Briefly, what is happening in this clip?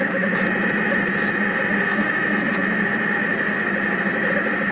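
Rostock delta 3D printer's stepper motors whining steadily as the hotend traces a calibration print.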